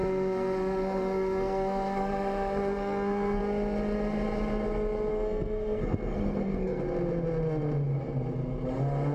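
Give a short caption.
VW Rabbit GTI race car's four-cylinder engine heard from inside the cabin under racing load. The revs climb slowly, drop sharply and climb again several times.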